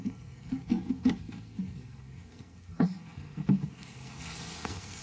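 Wooden knocks and bumps as a wired comb frame is set into a wooden beehive box and a board is laid over it, the sharpest knock about three seconds in, over a steady hum of bees. A rustling hiss comes in near the end.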